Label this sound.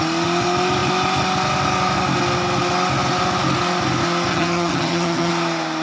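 jeep engine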